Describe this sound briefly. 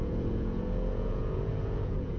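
2006 Range Rover L322's 4.2-litre supercharged V8 under hard acceleration, its engine and exhaust note climbing steadily toward about 6,000 rpm.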